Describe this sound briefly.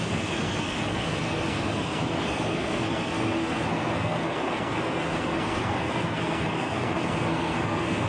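Fully servo-driven high-speed V-fold tissue wrapping machine running steadily at its set speed of 150 packs a minute: a loud, continuous mechanical noise with a faint steady high whine.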